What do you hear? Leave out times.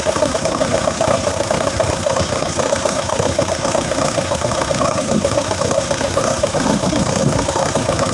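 Vintage tractor engine running steadily.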